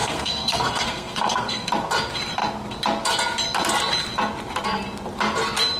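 Toyota Highlander rear parking-brake shoe adjuster being turned with a hand tool to shorten it, so the shoes pull in and the new, thicker drum can fit: a string of irregular metallic clicks and clinks, about two a second, some with a brief ringing.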